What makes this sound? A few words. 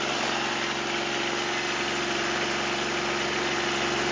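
utility vehicle engine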